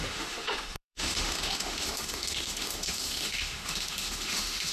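Water running from a newly fitted tap being opened for a test, splashing steadily after a brief cut-out about a second in; the water flows out normally.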